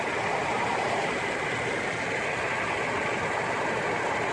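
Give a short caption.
Steady running noise of a moving vehicle: tyre, engine and wind rush.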